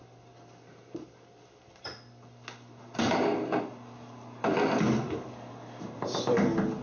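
Indoor movement noises over a steady low hum: a few light clicks, then three loud rustling, knocking bursts about a second and a half apart.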